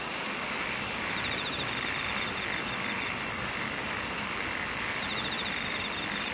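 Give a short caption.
Chorus of calling insects.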